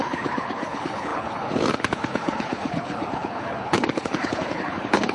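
Fireworks going off in a dense, rapid run of crackling bangs, with louder clusters of bursts about one and a half seconds in, about three and a half seconds in and again near the end.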